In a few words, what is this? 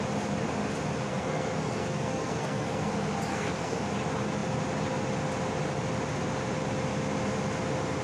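train door chime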